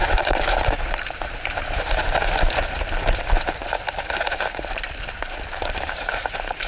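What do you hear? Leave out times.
Irregular rattling, clicking and knocking with a steady wind rumble on the microphone, as of riding along a rough trail, with a few sharper knocks standing out.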